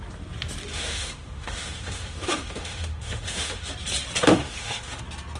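Plastic wrapping rustling and a polystyrene foam packing end cap rubbing and squeaking as it is pulled off a new printer, with two loud squeaks falling in pitch, the louder one a little past the middle.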